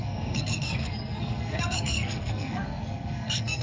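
Bird calls: short, high, sharp notes in quick clusters of three to five, repeated about four times, over a low steady rumble.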